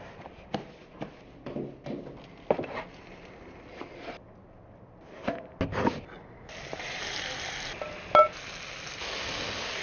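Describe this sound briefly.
Cooking sounds in quick succession.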